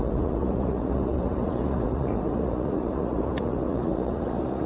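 Steady rush of high, fast river water spilling over a low dam, with wind buffeting the microphone.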